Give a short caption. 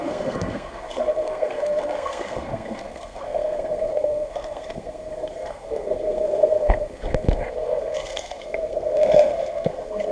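Muffled water sloshing and gurgling heard from a camera just under the sea surface.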